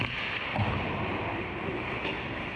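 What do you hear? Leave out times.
Ice hockey game noise in an echoing indoor rink: skates scraping and carving on the ice, with a few stick clacks.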